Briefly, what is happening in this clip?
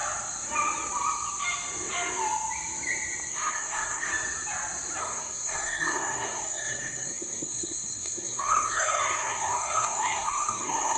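A pack of beagles baying as they run a rabbit track, many short overlapping cries repeating throughout, over a steady high drone of insects.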